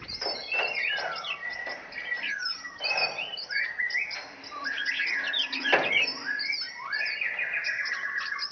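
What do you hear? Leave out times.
A mixed flock of caged songbirds chirping and singing at once: overlapping chirps, whistles and trills with no break.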